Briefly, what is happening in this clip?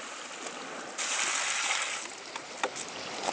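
Sea water washing and splashing on a pebble beach.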